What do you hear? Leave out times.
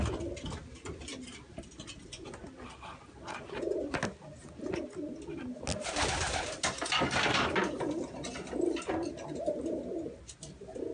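Racing pigeon hens cooing, a run of repeated low, pulsing coos.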